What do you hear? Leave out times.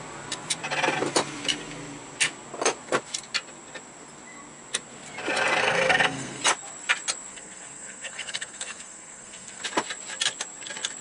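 Scattered metallic clicks, clanks and short scrapes of a large adjustable wrench on a bicycle bottom bracket lockring and of the crankset being fitted to the frame.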